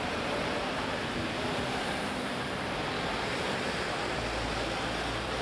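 Steady roar of street traffic, with a deeper low rumble coming in about four seconds in for about two seconds.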